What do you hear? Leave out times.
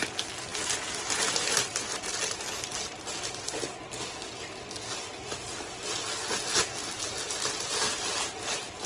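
Plastic packaging crinkling and rustling as a plastic mailer bag is worked open by hand.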